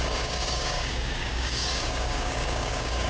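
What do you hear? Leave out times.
Gravity-feed airbrush hissing as it sprays paint at low air pressure (five to ten psi), with a couple of stronger bursts as the trigger is pressed harder.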